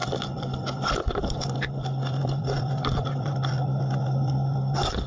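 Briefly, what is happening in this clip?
A shark mouthing an underwater camera.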